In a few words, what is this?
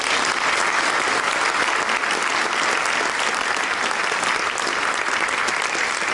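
audience applause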